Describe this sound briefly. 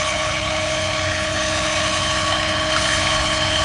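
Radio-controlled Protos Max V2 helicopter flying, a steady high whine from its motor and gears over the rush of the rotor blades, growing louder as it hovers in close.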